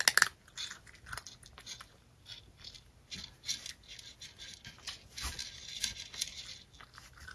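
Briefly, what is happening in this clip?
A domestic cat crunching dry kibble.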